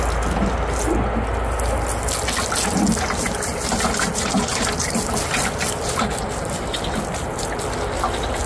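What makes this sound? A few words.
pouring water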